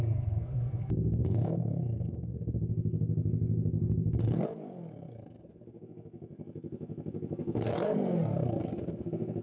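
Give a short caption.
Kawasaki Versys 650 parallel-twin engine idling and revved repeatedly in short throttle blips. It runs first through the stock exhaust silencer.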